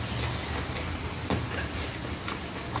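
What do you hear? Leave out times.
A person chewing a mouthful of soft food, spaghetti and potato-mayonnaise salad, close to the microphone, with wet mouth clicks and smacks at irregular moments.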